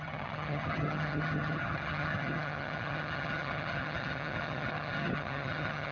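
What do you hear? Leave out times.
SD13 crawler bulldozer's diesel engine running under load as the blade pushes soil.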